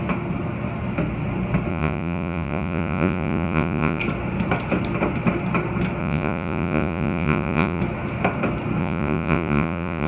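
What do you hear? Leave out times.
Large commercial stand mixer running, its flat beater working a heavy batch of dough in a steel bowl: a steady motor and gear hum with frequent irregular sharp clicks and knocks.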